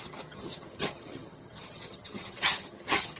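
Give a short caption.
Clear plastic packaging crinkling and rustling as a folded suit in its bag is handled, with sharp irregular crackles.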